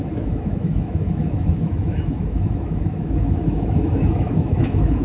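Steady roar of engines and rushing air inside the cabin of an Airbus A320 in flight, heavy in the low end.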